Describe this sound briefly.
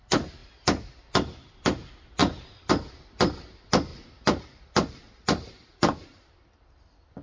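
A hammer nailing a rough slab-wood board.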